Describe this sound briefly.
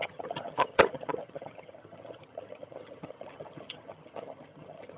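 Metal ladle stirring sambar in an aluminium pressure cooker, with repeated irregular sharp clinks and scrapes against the pot.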